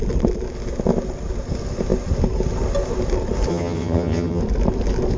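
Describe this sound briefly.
Cyclocross bike ridden at race speed: wind rushing over the microphone and knobby tyres running, first with a steadier hum on pavement.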